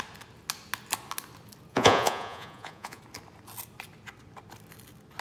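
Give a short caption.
Cardboard packaging and a taped kraft-paper packet being handled and opened.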